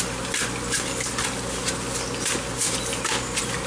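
A tarot deck being shuffled by hand: a handful of short, sharp card slaps and flicks at uneven intervals.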